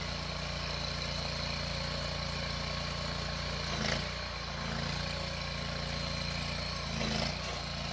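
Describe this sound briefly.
Honda GX690 V-twin gas engine of a Cougar CG823 stand-on tracked mini skid steer loader running steadily while the machine drives and works its bucket.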